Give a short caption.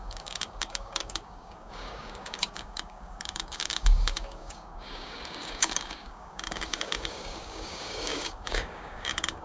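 A hand-held caulking gun being loaded with a tube of adhesive and worked by hand.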